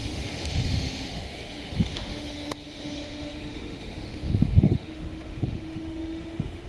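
Kintetsu 2410-series local electric train pulling away from the station and gathering speed, with a steady motor hum creeping slightly upward in pitch and a thin higher whine joining about three seconds in. A few low thumps come about four and a half seconds in, over a steady hiss.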